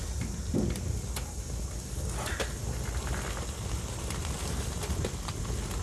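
A heap of burning matchsticks crackling and popping in scattered sharp snaps, over a steady low rumble.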